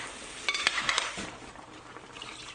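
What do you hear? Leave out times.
Salsa of toasted tomatoes and chilies poured into a hot pan of frying pork chops, hissing and sizzling loudly at once.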